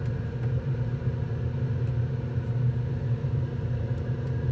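Steady low hum of a small electric motor running, with a few faint light clicks.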